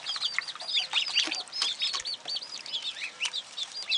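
Ducklings about ten days old peeping constantly in rapid, high arching calls, with a few splashes as they paddle and scramble in a shallow tub of water.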